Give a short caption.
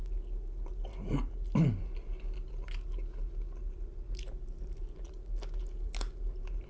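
Close-up chewing and biting of a teriyaki-glazed, well-fried chicken drumstick: wet mouth clicks and small crunches.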